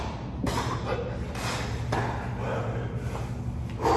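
A man breathing hard after burpees, several heavy breaths, the strongest near the end, with a couple of faint knocks, over a steady low hum.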